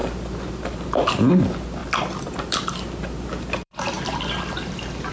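Close-up eating: one sharp bite into an air-fryer-reheated onion ring about a second in, followed by a short hum and a few soft chewing clicks. The ring is not that crunchy.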